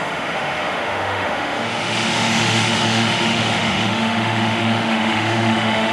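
Formation of Pilatus PC-7 turboprop aircraft flying past, a steady propeller drone that grows louder about two seconds in.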